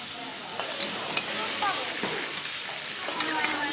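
Pork pieces sizzling as they are stir-fried in a pan, with a few light clicks of a utensil stirring against the pan; the meat is browning.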